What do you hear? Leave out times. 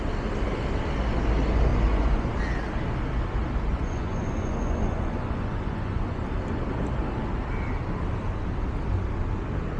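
City road traffic: a steady low rumble of passing cars.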